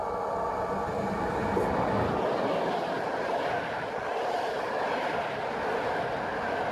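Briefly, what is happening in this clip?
EP09 electric locomotive and its Intercity passenger coaches passing through the station at speed.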